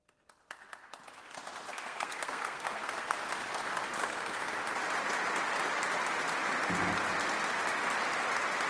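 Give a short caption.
Audience applause: a few scattered claps.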